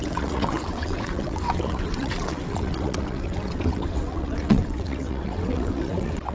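Kayak paddle strokes: water splashing and dripping off the paddle blades, with many small irregular splashes and one sharper hit about four and a half seconds in.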